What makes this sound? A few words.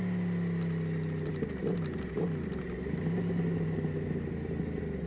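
motorcycle exhaust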